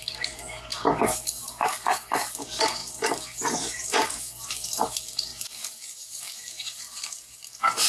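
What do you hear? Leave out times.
Kitchen clatter of utensils with sharp knocks and taps.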